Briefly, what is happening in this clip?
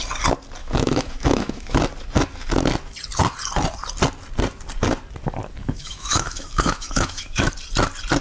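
Thin ice being bitten and chewed close to a clip-on microphone: dense, continuous crunching and cracking.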